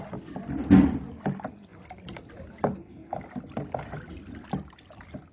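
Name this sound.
stirring water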